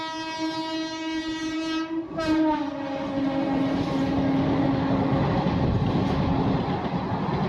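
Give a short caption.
Trains running through a station.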